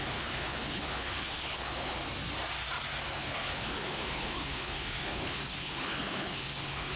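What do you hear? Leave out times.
Self-serve car wash high-pressure wand spraying water at about 3,000 psi, a loud steady hiss with a low hum underneath.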